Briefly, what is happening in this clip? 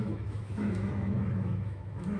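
Dalmatian puppies crowding together and making low vocal sounds, over a steady low hum.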